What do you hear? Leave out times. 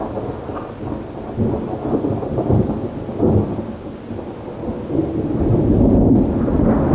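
Thunder rolling after a lightning strike.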